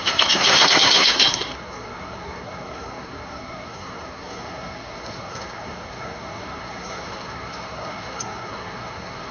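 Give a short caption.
Forest bird ambience.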